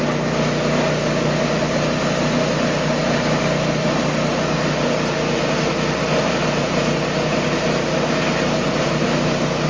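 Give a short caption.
SEM Model 2-SSD solid-state disintegrator running steadily with a constant hum. Its shredder and filtration system are on together.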